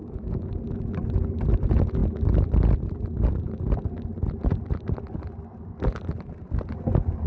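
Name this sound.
wind noise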